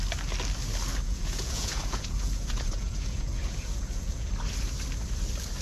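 Steady low rumble of wind on the microphone, with light rustling and scattered clicks from grass and undergrowth being disturbed.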